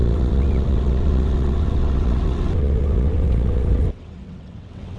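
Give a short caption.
Outboard motor driving a small open boat along at speed, a steady engine drone.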